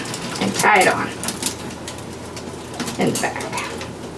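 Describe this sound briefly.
Dry grapevine twigs crackling and rustling as hands push pipe-cleaner ties through the woven vines.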